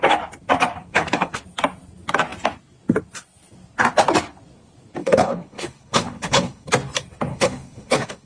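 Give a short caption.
Clear plastic fridge-organizer bins and an egg tray being handled and set on a countertop as produce is laid in: many sharp plastic clicks, taps and clatters.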